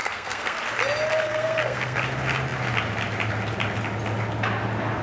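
Audience applauding. A steady low hum comes in about a second in, with a short tone that rises, holds and falls, and the clapping thins out near the end.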